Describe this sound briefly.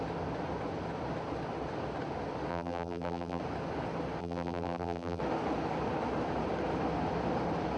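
Heritage British Rail diesel locomotive engines running at standstill, a loud steady drone.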